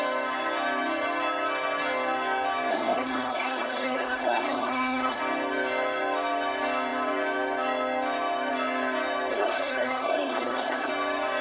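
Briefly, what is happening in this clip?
Swinging church bell, bell no. 4 of the former Christophoruskirche, ringing steadily with struck tones that overlap and keep sounding between strokes.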